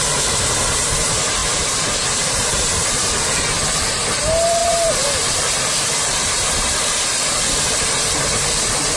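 Steady loud rushing hiss of road and wind noise from travelling along a road at speed, with a short held tone a little after halfway.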